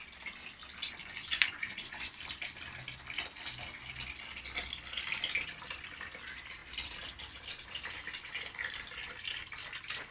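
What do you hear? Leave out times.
A small homemade merlion fountain running: a thin stream of water falls from the spout and splashes steadily into its shallow basin.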